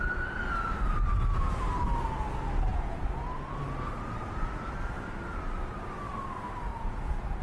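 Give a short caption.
An emergency vehicle's siren in a slow wail.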